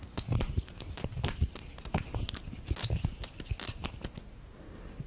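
Close-miked clicks and taps of a silver lipstick tube being handled. It is a quick, irregular run of sharp clicks that stops about four and a half seconds in.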